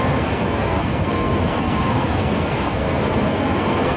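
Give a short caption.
Jet noise of an approaching twin-engine Airbus A220-300, its Pratt & Whitney PW1500G geared turbofans giving a steady rushing sound with a faint whine. It grows gradually louder as the aircraft nears.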